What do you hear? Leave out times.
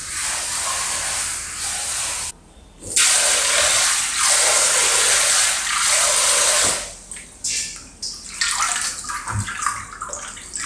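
Tap water running in a steady stream.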